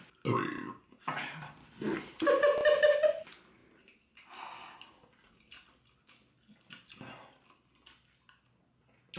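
A person belching loudly: short belches about half a second and one and a half seconds in, then a long drawn-out belch from about two to three and a half seconds in. Fainter sounds follow, and another belch comes near the end.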